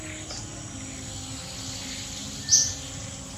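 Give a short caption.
Wild birds chirping.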